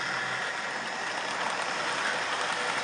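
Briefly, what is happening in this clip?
Model railway trains running on the layout: a steady electric motor whine with the wheels rattling over the track.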